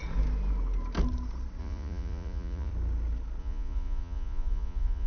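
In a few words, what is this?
boat motor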